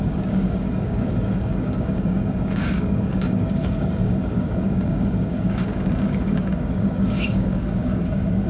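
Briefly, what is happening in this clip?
Quick runs of hammer blows on a small steel rod on the anvil, three bursts of evenly spaced strikes with a few single knocks later, over a steady low hum.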